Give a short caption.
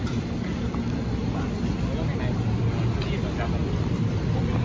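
City street ambience: a steady low rumble of traffic with passers-by talking.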